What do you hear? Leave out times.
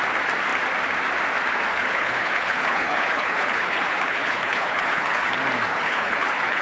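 A large audience applauding steadily and loudly.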